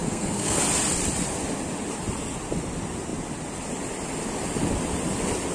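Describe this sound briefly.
Sea surf breaking and washing over shoreline rocks, with wind buffeting the microphone.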